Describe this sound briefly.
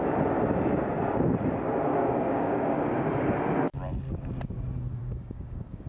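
DC-10 air tanker's three jet engines passing overhead: a loud, rushing jet noise with a thin high whine that slowly falls in pitch.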